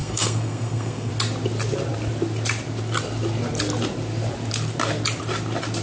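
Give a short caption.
Close-up mukbang eating sounds: a person chewing a mouthful of rice and catfish curry eaten by hand, with frequent wet lip-smacks and mouth clicks.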